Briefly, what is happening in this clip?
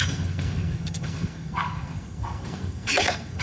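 Gel blaster firing.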